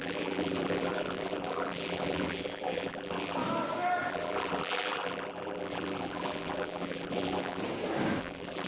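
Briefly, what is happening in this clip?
Busy gym background: indistinct voices with several sharp thuds from weights.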